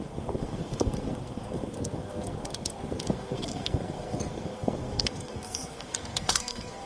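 Irregular small metallic clicks and clinks from hands and a screwdriver working inside an electric rice cooker's metal body, with a sharper knock about six seconds in.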